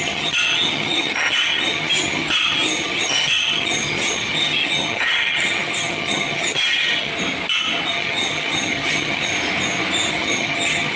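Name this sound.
metal clinking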